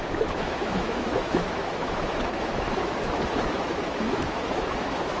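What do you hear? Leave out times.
Shallow creek water flowing and rippling over stones: a steady, even rush of running water.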